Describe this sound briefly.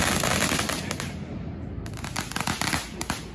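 Ground firework spraying sparks, crackling with a rapid stream of sharp pops.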